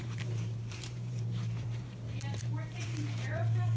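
A few small clicks and crinkles as a fabric repair patch and its paper backing are handled and pressed onto a backpack seam, over a steady low hum. A faint voice comes in near the end.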